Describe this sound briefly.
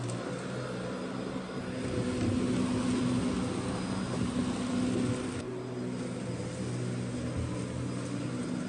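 Dyson DC04 upright vacuum cleaner running steadily while it is pushed back and forth over carpet, picking up grit.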